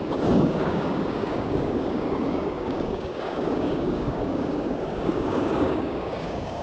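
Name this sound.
surf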